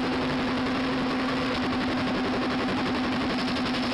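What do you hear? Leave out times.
MC5 soap stamping machine running: loud, steady machine noise with a constant hum.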